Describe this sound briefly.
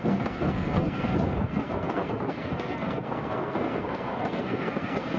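Steam train running past.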